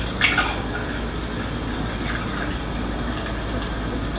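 Water being poured through a funnel into a half-gallon glass jar, trickling and splashing unevenly, with a brief louder splash about half a second in.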